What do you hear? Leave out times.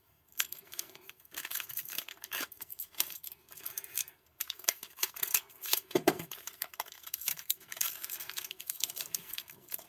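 Aluminium foil tape crinkling and tearing as it is pressed and wrapped over the open ends of a stainless steel exhaust pipe, sealing them for gas purging before welding.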